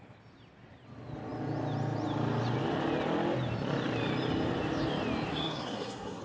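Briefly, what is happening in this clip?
A vehicle passes.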